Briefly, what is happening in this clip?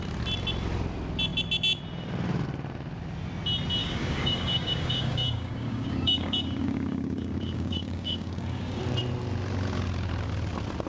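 Motorcycle engines rumbling steadily as bikes ride past.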